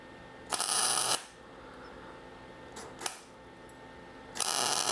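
Solid-wire MIG welder with argon-CO2 shielding gas striking an arc in two short crackling bursts, one about a second in and one near the end, welding a nut onto a broken muffler screw so it can be turned out. A faint click falls between the two bursts.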